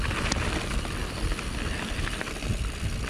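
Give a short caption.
Wind rushing over the on-bike camera microphone and mountain bike tyres rolling fast over a loose gravel trail, with scattered clicks and rattles from the bike.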